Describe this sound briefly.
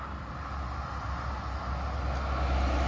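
Road traffic on an adjacent road.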